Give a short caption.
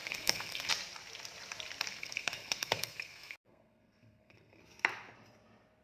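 Slices of pork belly sizzling and crackling in hot oil in a frying pan, pan-frying until crisp.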